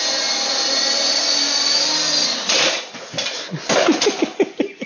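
Radio-controlled toy helicopter's motor and rotor whining steadily in flight, with a high steady tone. About two and a half seconds in, a sudden loud crash as it hits something, followed by a quick series of knocks and rattles.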